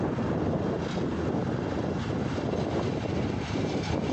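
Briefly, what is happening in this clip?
Three KiwiRail diesel-electric locomotives heading a freight train pass close by, their engines running under load over the steady rumble of wheels on rail.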